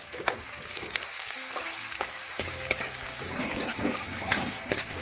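Chopped onions, garlic, dried red chillies and ginger sizzling in hot oil in a metal kadhai, stirred with a steel ladle that clicks and scrapes against the pan several times. The mix is being fried to brown it as the base of a curry masala.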